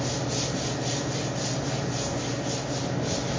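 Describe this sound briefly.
Butcher's knife scraping and cutting along a side of pork in quick, even strokes.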